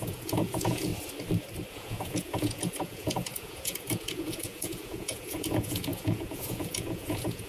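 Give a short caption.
Irregular small metallic clicks and ticks from fingers working the cap screws of a Leupold QR scope ring on a rifle.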